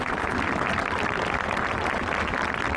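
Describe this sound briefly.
A large crowd applauding, a dense patter of many hands clapping that holds steady.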